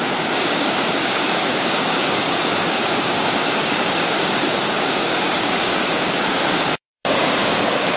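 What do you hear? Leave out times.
Tiered travertine waterfall: a steady rush of water falling over many cascades.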